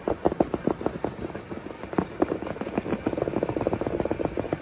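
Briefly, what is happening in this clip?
A 1/6-scale Axial SCX6 RC rock crawler clawing up a steep rock face.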